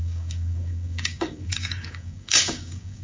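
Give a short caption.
Scattered light clicks and knocks of pistol parts being handled as the guide rod is fitted back into the slide of a Beretta APX Centurion during reassembly.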